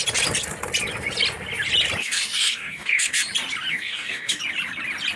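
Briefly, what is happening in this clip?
A group of budgerigars chattering and chirping continuously, many short calls overlapping.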